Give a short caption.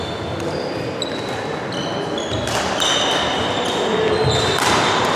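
Badminton hall sound from nearby courts: many short, high-pitched squeaks of sports shoes on the wooden floor, with sharp racket strikes on shuttlecocks, echoing in a large hall.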